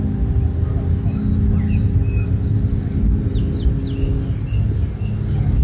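Steady high trilling of crickets, with a low rumble underneath and a faint steady hum, the distant motor of a radio-controlled model plane flying high overhead. A few short bird chirps come in the middle.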